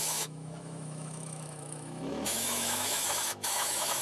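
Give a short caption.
Aerosol brake cleaner sprayed through its straw onto rear drum brake shoes and backing plate, hissing in several bursts.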